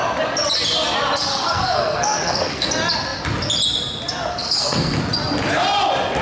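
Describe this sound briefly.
Basketball game in a large gym: a ball dribbling and bouncing on the hardwood court amid shouting voices, all echoing in the hall.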